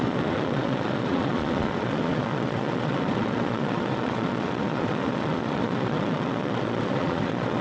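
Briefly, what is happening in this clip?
Engine running steadily.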